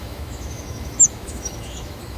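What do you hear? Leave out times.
Outdoor yard ambience of small birds giving short, high chirps scattered throughout, over a steady low rumble.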